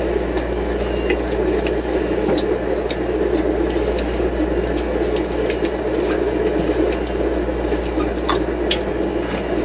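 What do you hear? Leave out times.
A spatula stirring a thick, creamy chicken-and-rice mixture in a stainless steel pan: a quiet, steady wet squelching with a few faint clicks of the spatula against the pan.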